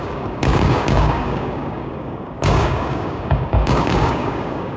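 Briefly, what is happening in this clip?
Aerial firework shells bursting: about a dozen sharp booms, some in quick pairs or clusters, each trailing off in a rolling echo.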